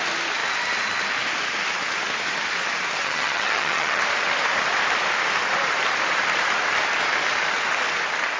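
A crowd applauding steadily, the dense clapping swelling slightly about four seconds in.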